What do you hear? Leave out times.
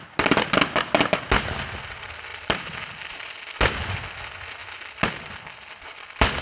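Aerial firework shells bursting.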